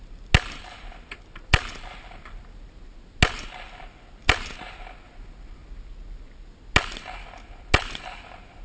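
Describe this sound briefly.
A shot timer's start beep.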